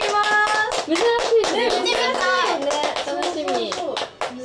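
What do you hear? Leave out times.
Several people clapping quickly and repeatedly.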